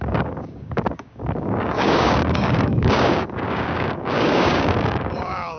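Air rushing over the ride's onboard microphone as the slingshot capsule swings and tumbles through the air, in two long loud surges.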